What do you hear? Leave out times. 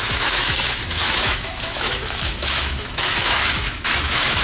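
Wrapping paper crinkling and rustling in repeated bursts as it is unfolded from around a small box.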